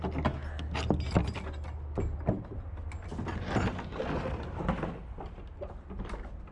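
An iron slide bolt on an old wooden plank barn door is drawn back with a run of metallic clanks and knocks. The heavy door is then pulled open with a rough scraping noise about halfway through.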